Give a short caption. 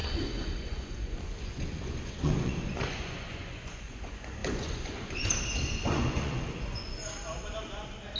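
Futsal play on a wooden sports-hall floor: sneakers squeaking in short high chirps, the ball thudding off feet and floor, and players calling out, all echoing in the large hall.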